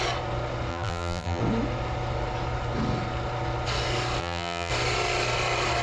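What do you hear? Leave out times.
A turning tool cutting a small spindle on a wood lathe, the hissing cut coming in five passes over a steady hum.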